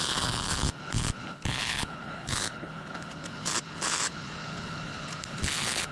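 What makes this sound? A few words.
welder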